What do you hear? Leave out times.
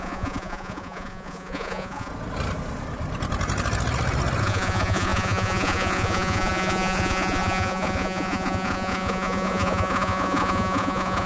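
Sonalika DI-740 tractor's diesel engine straining under load as it hauls an overloaded trolley stuck in mud.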